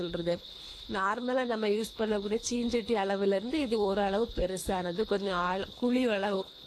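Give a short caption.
A woman talking almost without pause, over a steady high-pitched chirring of crickets.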